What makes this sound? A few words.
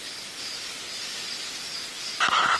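pencil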